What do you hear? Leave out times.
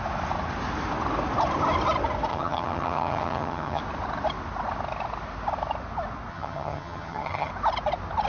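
Wild turkeys calling.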